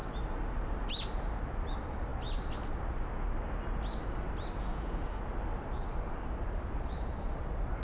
kyu shiba-rikyu gardens, tokyo - gardens sonority
Tokyo, Japan